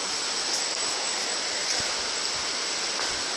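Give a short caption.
Rushing river water, a steady even hiss, with a few sharp clicks and knocks scattered through it.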